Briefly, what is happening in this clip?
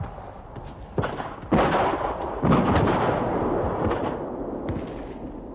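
Scattered gunfire, a ragged string of shots at uneven intervals, each with a long rolling echo.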